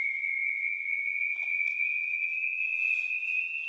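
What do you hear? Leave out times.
A pure sine test tone played through a smart speaker, gliding slowly and steadily upward in pitch: a frequency sweep used to test the speaker's frequency response.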